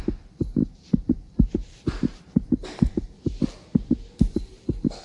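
Steady low thumps in pairs, about two pairs a second, like a heartbeat.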